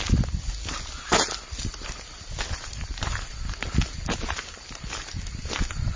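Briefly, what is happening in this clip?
Footsteps walking on a dirt path.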